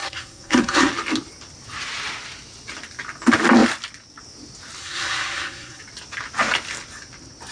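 Handfuls of chopped leafy green plants rustling as they are gathered off a plastic sheet and dropped into a plastic bucket, in several separate bursts. The loudest comes about three seconds in, as a handful lands in the bucket.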